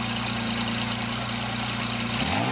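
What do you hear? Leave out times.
1974 Porsche 911's air-cooled flat-six running through a stock '74 exhaust with custom 2.5-inch dual tailpipes.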